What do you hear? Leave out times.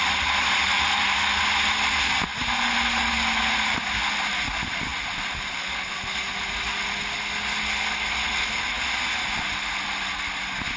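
Sport motorcycle engine running at road speed, its pitch gliding up and down with the throttle through the bends, under heavy wind rush on the microphone.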